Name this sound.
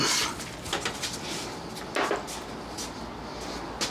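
hand tools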